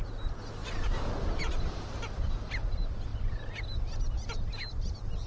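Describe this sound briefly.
Black skimmers calling: many short, honking barks from several birds, overlapping and scattered throughout, over a steady low rumble.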